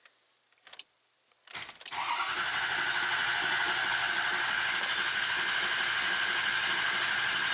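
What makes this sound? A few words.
diesel engine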